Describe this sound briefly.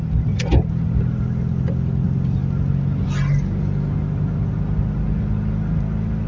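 Ford Fiesta mk2 XR2's carburetted four-cylinder engine running under way, a steady low drone heard from inside the cabin that grows gradually louder. A few sharp clicks and a low thump late on.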